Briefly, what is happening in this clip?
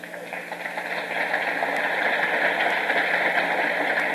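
A lecture audience laughing and applauding at a joke, on an old tape recording.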